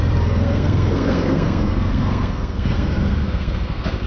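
Motorcycle engine running as the bike is ridden slowly. Its note eases lower near the end, with a few light clicks.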